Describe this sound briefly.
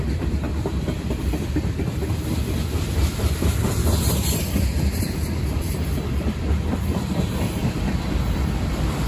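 Freight train cars rolling steadily past close by: a continuous rumble of steel wheels on rail with a clickety-clack as the wheel sets cross rail joints.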